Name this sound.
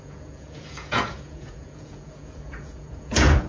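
cutting board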